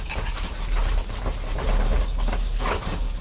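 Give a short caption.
Dog panting steadily, with scattered light clicks and taps.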